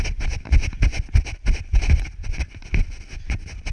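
Wind buffeting and rubbing on a body-worn action camera's microphone as the wearer runs across grass, with irregular thumps from footfalls and jostling of the camera.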